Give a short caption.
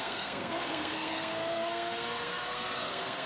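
Porsche 996 GT3 Cup's flat-six engine racing.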